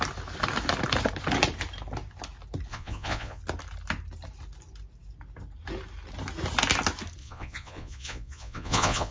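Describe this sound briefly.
Wavy potato chips crunching as they are chewed, mixed with the foil chip bag crinkling as it is tipped up to the mouth. The crunching comes in dense runs with a couple of short pauses.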